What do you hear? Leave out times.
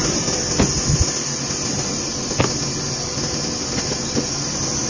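A steady mechanical running noise with a few sharp clicks through it.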